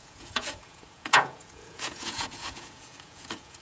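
A used flux brush set down on an aluminum boat hull and a new one picked up: a few light clicks and knocks, the loudest about one and a half seconds in with a short ring, then scraping and rustling as the fresh brush works into the epoxy putty on cardboard.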